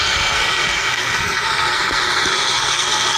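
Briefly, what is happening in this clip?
Chesapeake & Ohio 4-8-4 steam locomotive No. 614 making a steady hissing running noise.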